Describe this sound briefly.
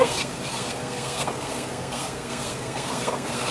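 Soft, repeated strokes of a paintbrush spreading wet acrylic varnish across a canvas, brushing out thick lines of varnish.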